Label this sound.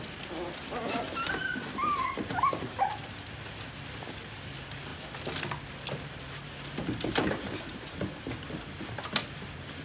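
animal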